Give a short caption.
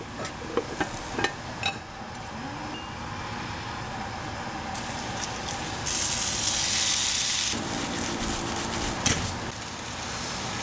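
A chive and shrimp pancake sizzling in oil in a frying pan, with several sharp clicks and scrapes from a spatula.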